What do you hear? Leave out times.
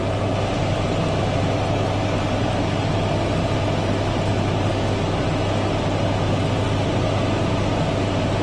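Steady hum and even rushing noise of a kitchen extractor fan running over a pan on a gas hob.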